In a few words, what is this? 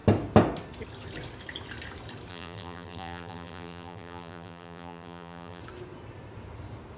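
water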